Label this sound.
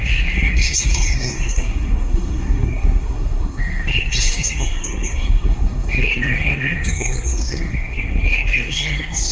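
bird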